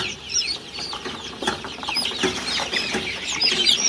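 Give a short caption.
Many young chicks peeping together, a dense run of short, high, falling cheeps, with a few sharp clicks among them.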